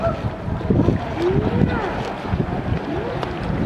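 Wind buffeting the microphone in a steady low rumble, with faint voices in the background.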